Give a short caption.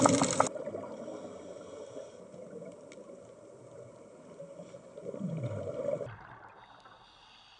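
Scuba breathing recorded underwater: loud gushes of exhaled bubbles from a regulator at intervals.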